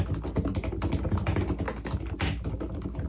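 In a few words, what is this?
keyboard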